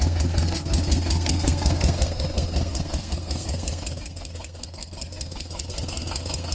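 Tractor engine running with a steady, fast chugging pulse and a strong low hum. It cuts off suddenly at the end.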